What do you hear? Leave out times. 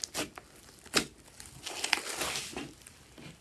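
Hands squeezing, pressing and stretching a large mass of slime, giving dense irregular clicks, pops and crackles, with two short quieter spells where the handling slows.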